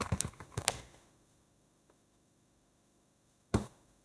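A wooden stirring stick clicking and scraping against a plastic tub for about a second, then near silence, then a single sharp knock near the end.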